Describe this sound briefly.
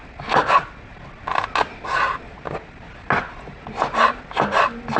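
Kitchen knife slicing bell peppers on a cutting board.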